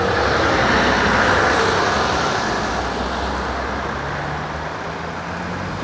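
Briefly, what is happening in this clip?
Road traffic: a city bus and cars drive past and away along the road.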